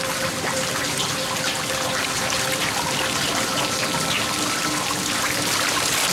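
Water sloshing and trickling in a rock pool as a swimmer moves through it, with the splashing growing busier near the end.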